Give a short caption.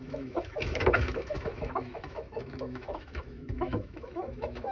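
Domestic pigeons cooing over and over in low repeated phrases, with hens clucking among them.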